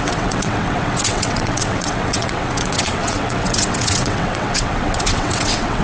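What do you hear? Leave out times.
Shiny plastic candy wrappers crinkling as individually wrapped sweets are picked up and handled.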